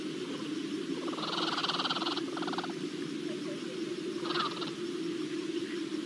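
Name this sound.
animal call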